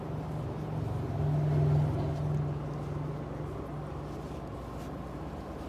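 Steady low mechanical hum that swells briefly about one and a half seconds in.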